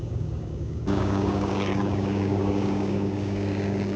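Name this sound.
helicopter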